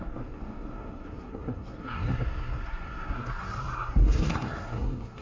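Car tires squealing under hard braking for about two seconds over the rumble of road noise, ending in a sudden loud thump about four seconds in.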